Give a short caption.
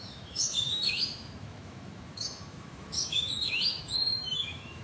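Oriental magpie-robin singing.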